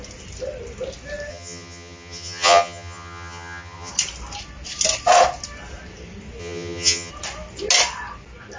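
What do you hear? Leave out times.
Kitchen utensil clicking and clinking against a frying pan and ceramic plates while saucy noodles and small octopus are served, with a few soft wet plops.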